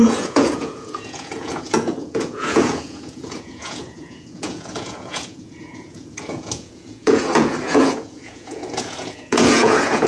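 Kitchen clatter of metal pots and utensils on a gas stove: scattered knocks and clinks, ending with a spoon stirring in an aluminium saucepan of milk.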